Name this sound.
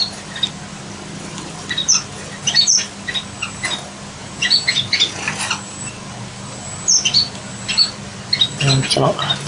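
munia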